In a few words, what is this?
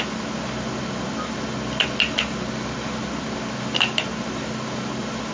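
nail polish bottle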